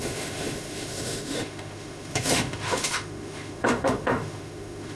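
Chef's knife cutting through spring onions and knocking on a wooden chopping board. A few quiet, scattered cuts, the clearest two about four seconds in.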